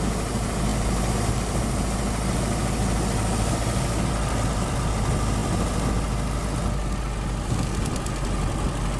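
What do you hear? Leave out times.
1924 Bullnose Morris Cowley's four-cylinder side-valve engine running on the move, with wind and road noise in the open car.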